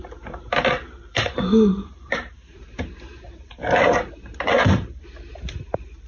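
Child's plastic kick scooter being pushed and knocked about on a hard floor: a string of separate plastic clacks and rattles, the loudest a heavy knock about four and a half seconds in.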